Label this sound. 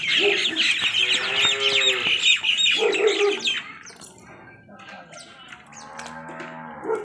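farm birds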